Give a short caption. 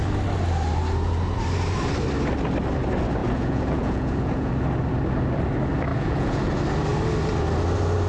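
A vehicle's engine running while driving over a snowy track, its pitch rising and falling with the throttle, over a steady rush of wind and road noise.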